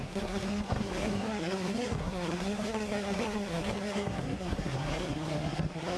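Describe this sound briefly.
A DJI Phantom 2 quadcopter's four brushless motors and propellers humming loudly, heard from its own on-board camera.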